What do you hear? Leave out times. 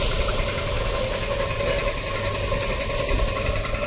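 Piston air compressor running steadily.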